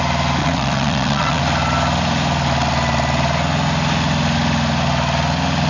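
Kubota B1400's three-cylinder diesel engine running steadily.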